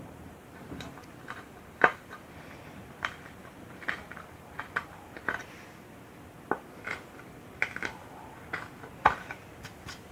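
Light, irregular clicks and taps of a small drill bit and fingers handling a pine board, with the sharpest click about two seconds in and another near the end.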